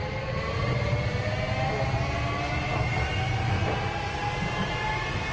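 Docklands Light Railway train running, its electric traction motors whining in several tones that climb slowly in pitch as it gathers speed, over a steady low rumble of wheels on track.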